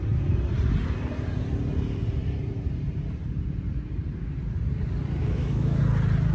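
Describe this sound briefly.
Low engine rumble from passing motor vehicles.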